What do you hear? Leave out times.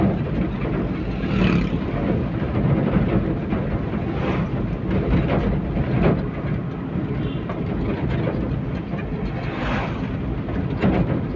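Road noise heard inside a moving car's cabin: a steady low rumble of tyres and engine, with a few short knocks and jolts scattered through it.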